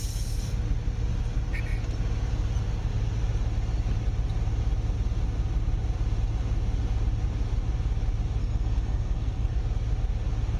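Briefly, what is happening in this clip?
Diesel engines of harvest machinery running steadily.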